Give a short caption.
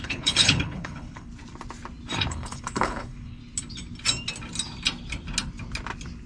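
Ratchet wrench clicking in runs while nuts are run down on a helper-spring U-bolt.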